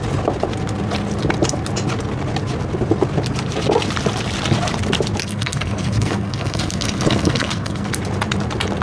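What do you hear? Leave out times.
Silicone spatula stirring and scraping a thick mix of icing sugar, soft butter and egg around a glass bowl: a steady run of small irregular scrapes and clicks.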